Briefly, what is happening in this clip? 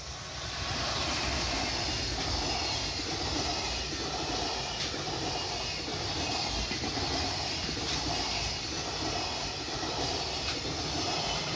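A freight train hauled by a JR Freight EF210 electric locomotive passing close by.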